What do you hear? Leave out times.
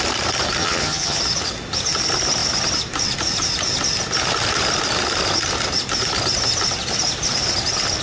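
RS2500 V2 high-torque 1/5-scale steering servo whining as it rapidly sweeps the front wheels from side to side, in repeated bursts broken by brief pauses.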